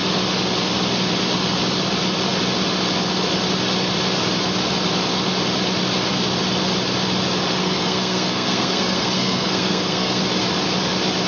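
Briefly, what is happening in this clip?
Light aircraft's engine and propeller droning steadily, heard from inside the cabin in cruise: a constant low hum under a wide rush of air noise, with no change in pitch.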